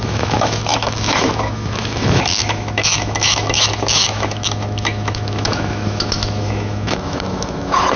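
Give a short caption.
Hand tools working the nuts and bolts of a motocross bike's rear suspension linkage: a wrench ratcheting in quick runs of clicks, with metal clinks and knocks in between, as the linkage is taken apart.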